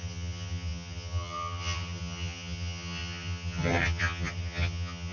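Water splashing and sloshing close to the kayak as it is paddled, loudest in a cluster of strokes about two-thirds of the way through, with a couple of sharp knocks after it. A faint distant call rises and falls about one and a half seconds in.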